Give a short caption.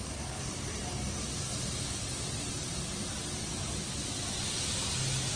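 Food sizzling on a hot steel teppanyaki griddle, a steady hiss, while metal spatulas scrape and clink against the cooking plate a few times.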